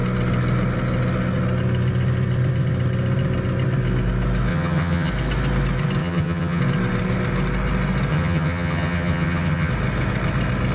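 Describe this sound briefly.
Boat's outboard motor running steadily at speed.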